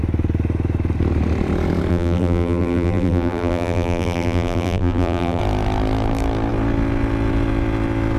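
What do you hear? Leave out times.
Sport ATV engine being ridden hard, revving up and easing off again and again, with several climbs in pitch as it pulls through the gears.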